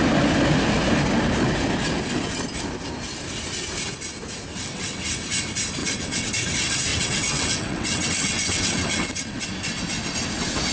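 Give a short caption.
Freight cars of a Canadian National manifest train rolling past close by: a steady rumble of steel wheels on the rails, with rhythmic clacking over the rail joints.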